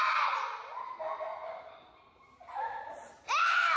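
A girl's high-pitched wordless yell trailing off in the first half-second, then a second short high yell that rises and falls near the end.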